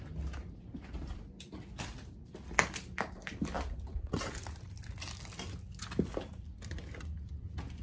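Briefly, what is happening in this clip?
Footsteps crunching over a debris-strewn floor: a run of irregular crackles and sharp snaps from broken material underfoot.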